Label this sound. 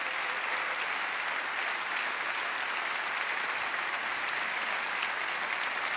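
applause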